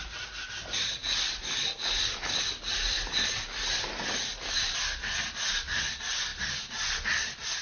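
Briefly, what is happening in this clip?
Hand brush scrubbing soot-blackened fireplace brick in quick back-and-forth strokes, with a few short pauses.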